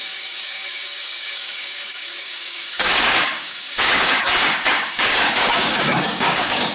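Small homemade propane pulse detonation engine: a loud steady hiss with a whistling tone as its air feed flows, then about three seconds in it lights and fires a fast, ragged string of sharp detonations.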